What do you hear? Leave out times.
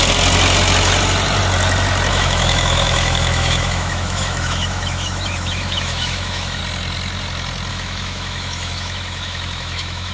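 Farm tractor's diesel engine running steadily while it pulls a tillage implement through the soil.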